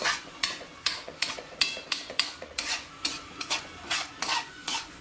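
A utensil scraping round a metal wok as coconut milk is stirred over low heat, in quick repeated strokes about three or four a second. This is the continuous stirring that cooks the coconut cream down into latik.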